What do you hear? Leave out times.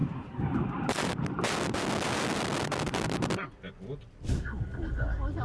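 Car crash heard through a dashcam inside the car.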